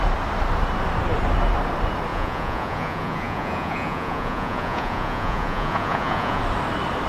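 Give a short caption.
Steady rumble of road traffic on the elevated expressway overhead, swelling a few times as heavier vehicles pass.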